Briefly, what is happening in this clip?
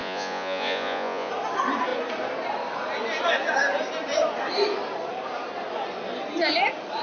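Crowd chatter: many people talking over one another at once.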